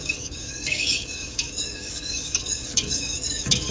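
Wire whisk stirring a hot liquid in a stainless steel pot, gently, in repeated strokes, its wires scraping and clicking against the metal sides and bottom.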